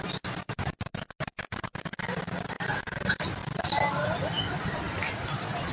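About five short, high-pitched chirps, each a quick rise and fall in pitch, starting about two and a half seconds in, over a steady low background rumble.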